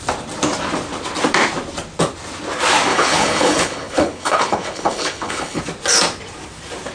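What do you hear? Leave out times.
A cardboard shipping box being slit open along its tape with a knife and handled on a table.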